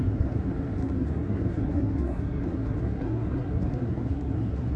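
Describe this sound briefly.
Passenger ferry under way: steady low engine drone with a broad rushing noise.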